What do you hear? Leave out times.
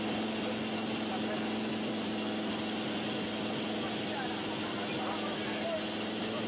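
Rally car engine pulling hard.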